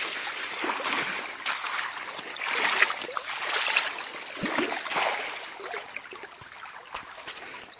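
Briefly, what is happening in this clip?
Water sloshing and splashing irregularly as a person wades through shallow river water, with the splash of a cast net thrown into the river.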